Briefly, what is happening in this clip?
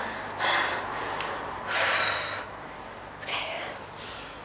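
A woman breathing heavily.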